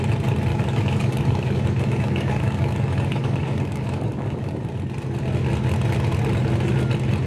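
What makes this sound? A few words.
car engine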